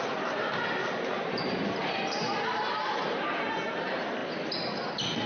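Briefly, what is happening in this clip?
Spectators talking in a gymnasium while a basketball bounces on the hardwood court, with the hall's echo.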